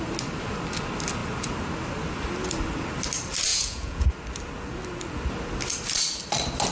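Sharp mechanical clicks and snaps of a hand-held wire stripper being squeezed on a thin wire, coming irregularly, with a close run of clicks about five and a half seconds in.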